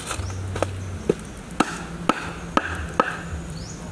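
Meat cleaver chopping through a fish into a wooden chopping board: five sharp chops about half a second apart, after a lighter tap.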